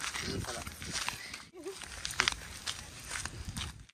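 Footsteps on a gravel road with short snatches of voice over a low rumble. The sound cuts off abruptly a little before two seconds in and picks up again in another take.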